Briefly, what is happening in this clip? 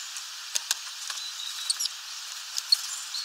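Great tits at a seed feeder: faint, high, short chirps and squeaks scattered throughout, with a few sharp taps from seed-pecking.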